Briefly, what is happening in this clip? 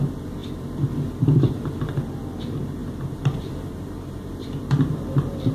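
Meknex metal construction-kit toy car with plastic wheels being handled and moved about on a wooden table: irregular clicks and light knocks of the perforated metal plates, bolts and wheels.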